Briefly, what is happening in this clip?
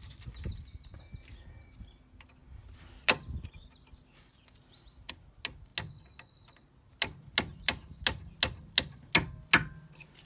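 A lump hammer striking a steel punch to drive a corroded bolt out of a car's front hub knuckle: sharp metal strikes.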